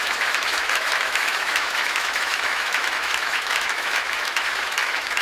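Audience applauding: dense, steady clapping from many hands that eases slightly toward the end.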